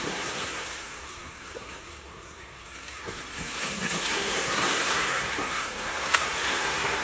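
River water rushing, with splashing as a person wades through it; the water noise grows louder about three and a half seconds in.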